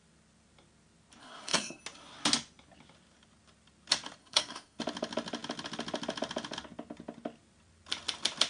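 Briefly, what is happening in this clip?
Manual typewriter typing in bursts of keystrokes with short pauses between them. A short ringing ding.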